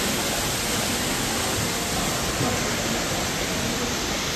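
Steady rush of water from splash-pad fountains, spouts and water jets, an even hiss with no breaks.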